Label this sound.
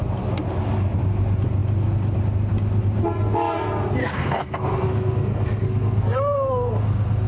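train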